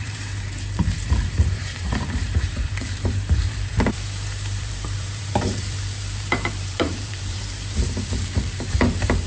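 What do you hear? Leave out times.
Oil sizzling in a nonstick frying pan.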